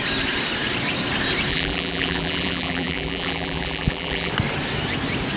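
A single sharp click about four and a half seconds in: a 58-degree wedge striking the golf ball on a short approach shot. Under it, steady outdoor background noise with a faint, thin high tone.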